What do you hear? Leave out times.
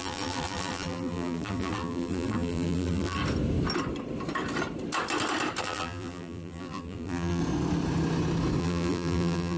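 Hydraulic breaker on a JCB 3DX backhoe loader hammering its chisel into the ground and concrete at the base of a pole, in rapid bursts of blows with the machine's engine running between them.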